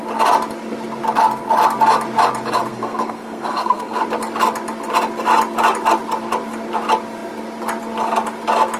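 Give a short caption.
Small hand file scraping along the spiral grooves of a mahogany barley-twist blank, in bursts of quick back-and-forth strokes with short pauses between them.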